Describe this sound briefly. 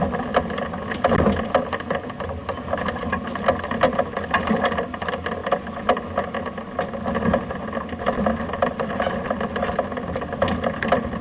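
Wacker Neuson 28Z3 mini excavator's diesel engine running under load, with many irregular sharp knocks and rattles from the machine working the concrete.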